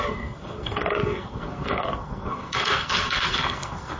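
Fallow deer buck groaning, the rutting call, in several short bursts; the loudest comes about three seconds in.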